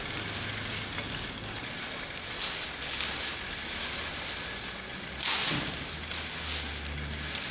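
A bundle of leafy branches swung hard through the air, making several sharp swishing, rustling whooshes, the loudest about five and a half seconds in.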